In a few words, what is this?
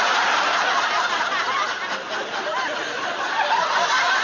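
crowd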